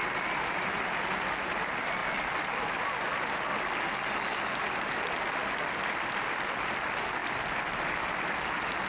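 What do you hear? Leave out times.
Large crowd applauding steadily.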